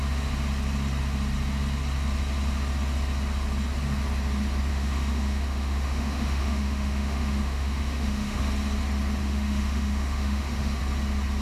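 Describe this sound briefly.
Light aircraft's piston engine and propeller running steadily in cruise flight, a constant low drone with no change in pitch.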